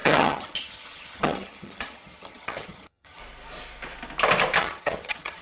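Plastic telephone handsets being handled, with several sharp knocks and clatters, the loudest just after the start and a cluster of them near the end. The sound drops out completely for a moment about three seconds in.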